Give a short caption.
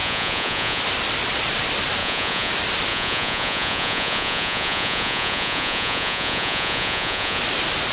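Loud, steady static hiss, brightest in the high range and unchanging throughout, with no other sound heard through it.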